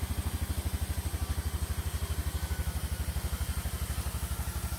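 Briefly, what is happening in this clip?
Large log-sawmill band saw and its drive running steadily, with a low pulsing drone and a high hiss that comes and goes.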